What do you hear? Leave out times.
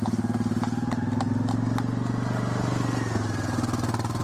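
Quad bike (ATV) engine running steadily at close range.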